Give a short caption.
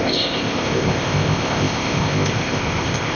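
Steady low rumble of heavy vehicles and engines.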